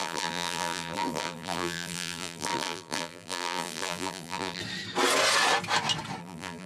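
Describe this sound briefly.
Steel parts of a homemade sheet-metal roller knocking and clinking as they are handled and set down on a steel workbench.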